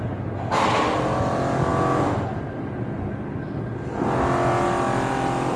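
Motor vehicles passing, the engine noise swelling and fading twice; the first pass starts suddenly and loudly about half a second in.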